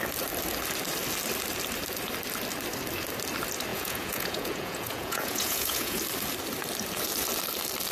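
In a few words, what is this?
frying pan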